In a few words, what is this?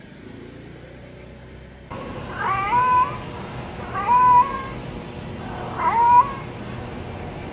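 cat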